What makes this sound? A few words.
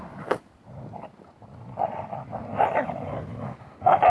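dog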